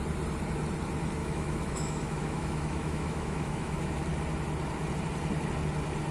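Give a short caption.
A moored ship's engine running steadily: a continuous low drone with an even hum.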